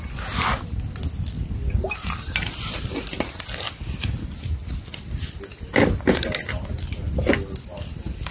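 Wood campfire crackling faintly with scattered small pops, and one sharper pop about six seconds in.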